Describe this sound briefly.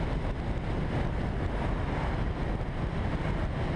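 Motorcycle engine running steadily at road speed, under wind rushing over the microphone.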